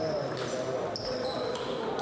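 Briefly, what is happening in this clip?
Table tennis balls clicking on bats and tables at several tables at once, in irregular light ticks, over a steady murmur of voices in a large hall.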